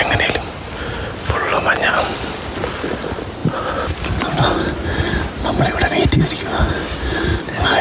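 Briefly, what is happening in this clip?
Whispered speech: men talking in hushed voices.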